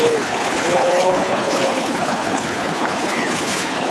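Surf breaking and churning against a rocky island shore, with sea lions calling over it: a short arching call at the start, a longer drawn-out call from about half a second in, and another brief call near the end.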